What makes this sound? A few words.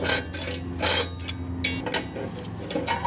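ratchet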